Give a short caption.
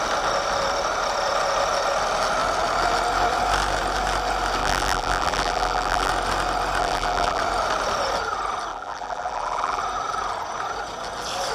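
Electric drive motor and two-speed gearbox (in high) of an Axial Wraith RC truck whining, the pitch rising and falling with the throttle.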